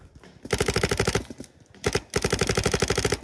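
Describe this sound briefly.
Paintball marker firing rapid strings of shots at close range.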